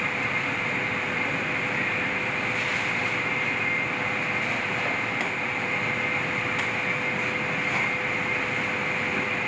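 Steady rushing noise of a commercial kitchen's extraction hoods and ventilation fans, with a constant hum running through it. A few faint light clicks sound over it.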